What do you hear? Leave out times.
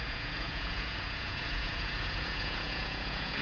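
Enduro motorcycle running on the road with wind rushing over a helmet-mounted camera.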